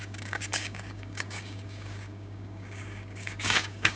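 Pages of a thick recipe book being turned by hand: light paper rustles and taps, then a louder page-turn swish with a tap near the end. Under it runs a steady low hum.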